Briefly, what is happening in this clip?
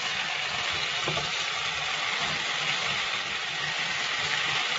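Chopped onions and garlic paste frying in oil in a nonstick pan.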